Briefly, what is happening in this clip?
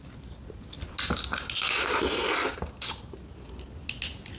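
Boiled snow crab leg shells cracked and pulled apart by hand: scattered sharp snaps with a few longer spells of crunching and rustling.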